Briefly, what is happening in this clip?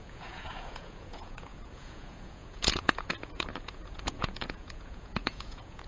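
Hands handling a cardboard toy box and its paper inserts: a brief soft rustle.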